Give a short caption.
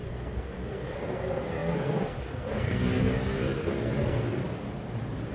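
Motorbike engine and road noise heard from on board during a ride.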